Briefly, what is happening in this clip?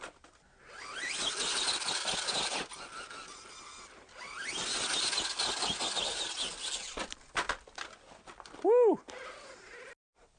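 Axial Capra RC rock crawler's Spektrum 2100kV sensored brushless motor whining in several full-throttle bursts, its tires spinning on sandstone as it is shot up a steep rock slope.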